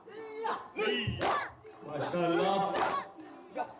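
Men chanting a noha (Shia lament) together, loud sung phrases with short breaks, punctuated by a few sharp slaps of matam chest-beating.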